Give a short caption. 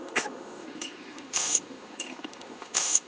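Short, sharp metallic clicks and rasps from a hand tool working the clutch spring bolts on a Yamaha Jupiter Z's clutch pressure plate, as the clutch is taken apart. There are about six or seven separate bursts with short pauses between them.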